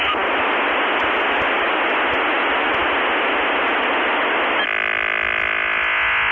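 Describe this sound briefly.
Modem handshake over a telephone line.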